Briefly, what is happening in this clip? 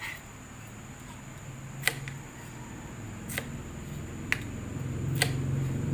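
Kitchen knife chopping an onion on a plastic cutting board.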